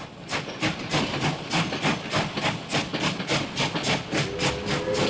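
Steam locomotive chuffing at a steady beat of about four to five exhaust puffs a second. Its whistle starts to blow about four seconds in.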